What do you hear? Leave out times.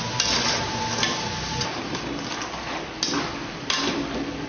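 Small pieces of maida dough deep-frying in hot oil in a metal kadai, with a steady sizzle. Throughout, a wire-mesh spider skimmer stirs them and makes repeated short scrapes and clinks against the pan.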